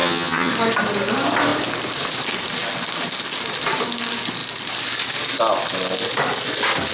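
Butter beans frying in oil with Korean red pepper paste in a pan, sizzling steadily as a wooden spatula stirs them.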